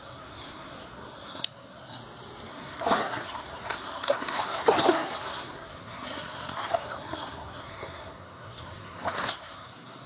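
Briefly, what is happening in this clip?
A hooked fish thrashing at the water's surface during the fight, giving a handful of irregular splashes over a steady background.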